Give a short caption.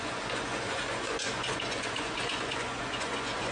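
Irregular light metal clicks and taps as a motorcycle oil tank is worked into place by hand and its mounting nuts and bolts are fitted, over a steady low hum.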